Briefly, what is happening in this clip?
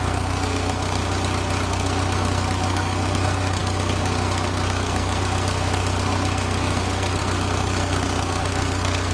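Farmall 140 tractor's C-123 four-cylinder engine running through a straight exhaust pipe with no muffler.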